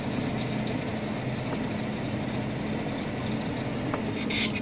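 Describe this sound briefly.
Lorry's diesel engine running steadily while cruising on the highway, a constant low drone with road noise, heard from inside the cab.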